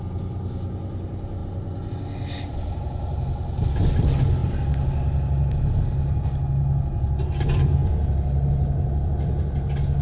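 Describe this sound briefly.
Peterbilt 337 tow truck's diesel engine pulling steadily as the truck drives, heard from inside the cab.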